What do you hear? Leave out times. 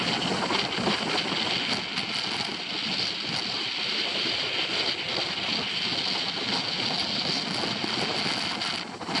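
Formula windsurf board planing at speed: a steady rush of water and spray off the hull, with wind buffeting the microphone.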